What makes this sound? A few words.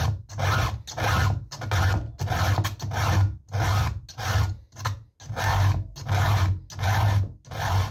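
file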